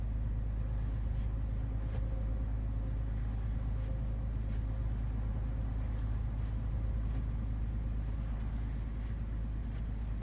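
Heavy truck's engine running steadily, heard inside the cab as a low, even drone, with a few faint clicks now and then.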